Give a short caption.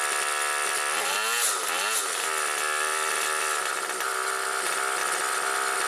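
Haifly 3.6 hp two-stroke outboard motor running, just started with the choke off, its speed rising and falling as the tiller throttle is worked.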